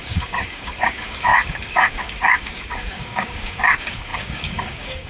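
A dog whimpering and yipping in short, irregular cries, about a dozen, the loudest near the middle.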